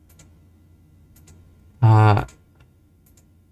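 A few light clicks, mostly in pairs, from a computer keyboard or mouse at the desk. About halfway through there is a brief voiced sound, a short hum or syllable.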